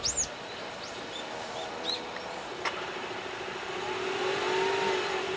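Exhaust of a Honda Insight ZE2 hybrid through an HKS LEGAMAX Premium stainless muffler, idling steadily with one brief, light rev that rises and falls about four and a half seconds in.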